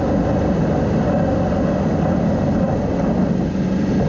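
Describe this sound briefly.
Motorcycle engine running while riding.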